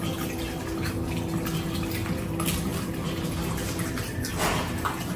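Water trickling and dripping steadily, over a faint steady low hum. A brief louder swish comes about four and a half seconds in.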